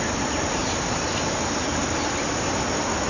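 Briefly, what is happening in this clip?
A steady high-pitched insect chorus over a constant even hiss, with scattered short chirps through it.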